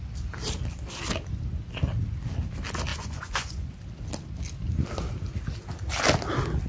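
Scattered rustling and crackling of dry leaves and twigs in brush undergrowth as someone pushes through and handles it, with a few louder crunches.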